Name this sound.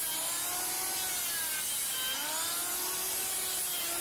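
electric planer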